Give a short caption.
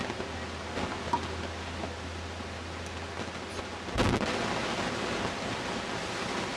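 Steady outdoor hiss and wind noise on a camcorder microphone, with faint scattered clicks.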